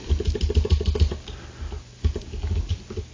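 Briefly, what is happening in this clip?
Typing on a computer keyboard.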